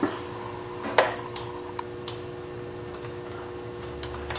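Scattered light clicks and taps of a replacement alternator pulley and its fittings being handled at the alternator shaft. The sharpest click comes about a second in and a few more cluster near the end, over a steady low hum.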